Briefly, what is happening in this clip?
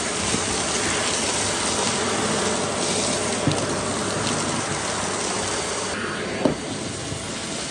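Dyson Ball Animal upright vacuum cleaner running on carpet: a steady rush of suction with a high whine over it, and a few knocks.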